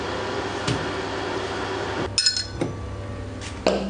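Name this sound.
kebab skewer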